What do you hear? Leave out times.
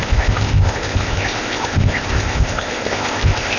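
Seawater trickling steadily.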